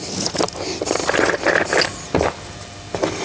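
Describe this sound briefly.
Soft, irregular rustling of bundled wires and clicks of plastic connectors as a motorcycle wiring harness is handled and looked over by hand.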